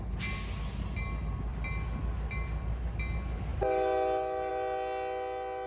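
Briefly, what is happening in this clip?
Norfolk Southern diesel freight locomotive passing.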